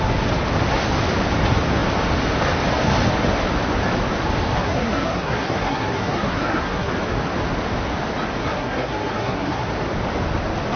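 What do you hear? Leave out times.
Wind buffeting the microphone over the rush of water along a moving boat, a steady noise with gusty low rumbling.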